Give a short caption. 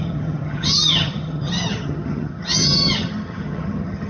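Tiny kitten crying.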